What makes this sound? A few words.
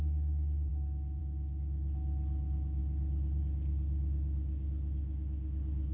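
car engine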